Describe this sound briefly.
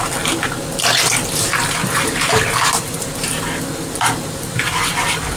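Spoon stirring a runny semolina-and-milk harcha batter in a ceramic bowl: irregular light clicks and taps of the spoon against the bowl.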